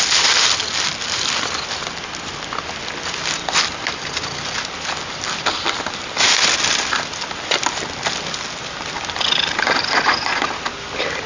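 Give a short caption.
Plastic bags and a cardboard food box crinkling and rustling as a cat noses into the box.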